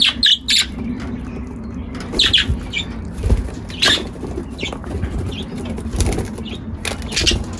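Budgerigars and cockatiels flapping their wings in short flights, with brief sharp chirps: three close together in the first second, then a few more scattered through the rest.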